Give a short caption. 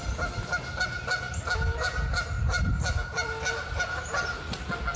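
A chorus of small frogs in a cattail marsh.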